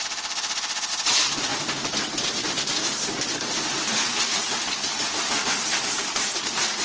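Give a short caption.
Washing machine with a brick tumbling in its drum: a steady motor whine under rapid, hard banging.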